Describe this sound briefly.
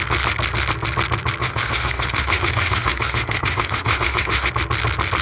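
Small fishing boat's engine running steadily underway, a fast even beat, with a steady hiss of wind and water over it.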